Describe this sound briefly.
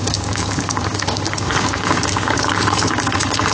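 Potato and tuna stew bubbling on low heat in an earthenware pot.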